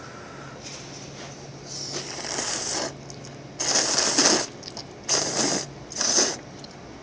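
A person slurping instant tantanmyeon noodles from a cup: four slurps, starting about one and a half seconds in, the second one the loudest.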